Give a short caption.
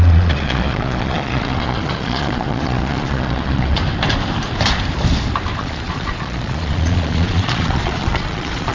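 Toyota Tacoma pickups crawling over a muddy, rocky trail: a low engine hum with the crunch, knock and splash of tyres on rock and mud.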